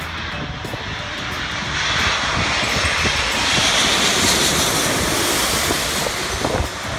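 Airbus A380's four turbofan engines on landing approach, passing low overhead: a broad rushing jet noise with a high whine that swells to its loudest around the middle, then begins to fade.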